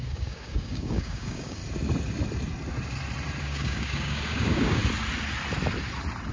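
Nissan X-Trail diesel SUV approaching up a wet, muddy dirt track and passing close by, its engine and tyres on the mud growing louder to a peak about four and a half seconds in, then fading. Wind rumbles on the microphone throughout.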